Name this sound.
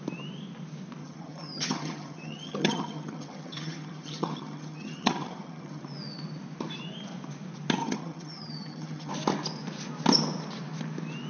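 tennis ball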